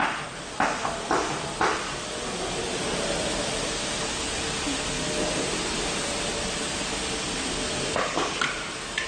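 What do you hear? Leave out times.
Bench-top pneumatic cable-labeling machine cycling: quick runs of sharp clacks and clicks as its air cylinders clamp and wrap labels onto a wire, coming in three spells. A steady hiss and a faint hum run underneath.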